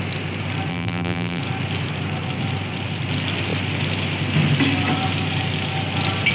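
Butter melting and sizzling gently in hot cooking oil in a flat pan, a steady soft frying hiss. There is a short sharp knock near the end.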